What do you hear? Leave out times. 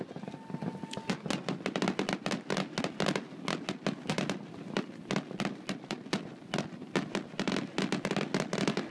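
Fireworks display: aerial shells bursting in quick succession with sharp bangs and crackles.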